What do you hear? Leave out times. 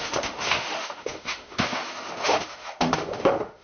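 Styrofoam packing blocks being pulled out of a cardboard box, scraping and knocking against the cardboard and each other.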